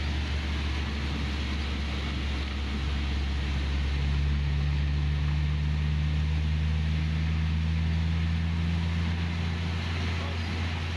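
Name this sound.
car engine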